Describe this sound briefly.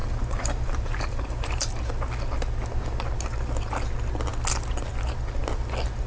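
A person chewing a mouthful of rice and fish eaten by hand, close to a clip-on microphone: scattered crisp mouth clicks and smacks over a low steady hum.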